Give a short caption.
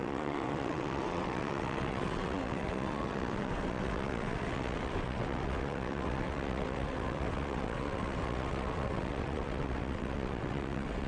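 Motorcycle engine pulling away and cruising in traffic, its pitch rising and falling as it accelerates and changes gear, over a steady low wind rumble on the microphone.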